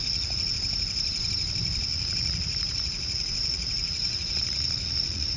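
Night insects trilling steadily at one high pitch, with a faint low rumble and a few soft ticks beneath.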